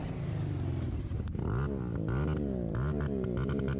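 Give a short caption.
Honda Transalp V-twin motorcycle engine heard from the rider's seat, revving up and falling back again and again as the bike is ridden slowly on dirt.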